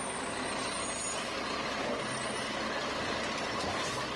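Heavy truck running: a steady loud hiss over a low engine tone.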